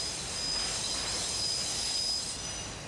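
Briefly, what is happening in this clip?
Multi-level autorack freight cars rolling past close by: a steady rumble and rattle of steel wheels on rail.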